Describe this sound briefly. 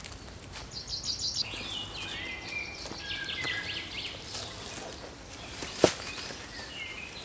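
Songbirds singing in short, quick phrases, over the rustle and crackle of dry leaf litter and moss clumps being handled.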